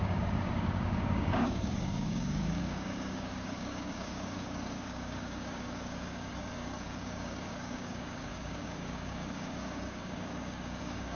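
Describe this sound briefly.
Wood-Mizer LT35 hydraulic portable sawmill running under engine power, its band blade sawing through a log.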